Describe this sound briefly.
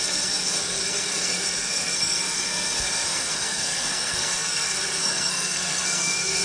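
F/A-18 Hornet jet engines whining at taxi power.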